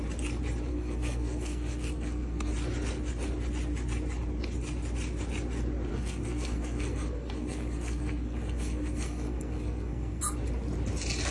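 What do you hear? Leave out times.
Hands rolling and shaping small balls of soft bread dough: faint rubbing and scratching over a steady low hum.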